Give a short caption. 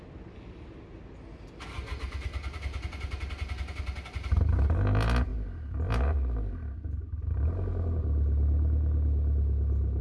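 Lancia Delta HF Integrale's turbocharged four-cylinder engine being started.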